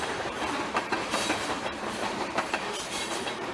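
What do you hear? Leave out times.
Freight train's last covered hopper cars rolling past, their wheels clacking over the rail joints.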